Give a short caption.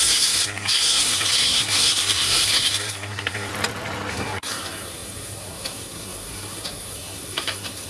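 Metal-turning lathe running, its motor humming steadily while a cutting tool takes a cut on a small part in the chuck, with irregular scraping and rattling from the cut and the swarf.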